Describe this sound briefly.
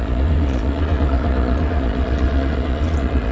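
EMD diesel-electric locomotives of a passenger excursion train running with a steady, deep engine drone.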